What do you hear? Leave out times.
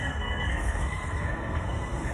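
A rooster crowing.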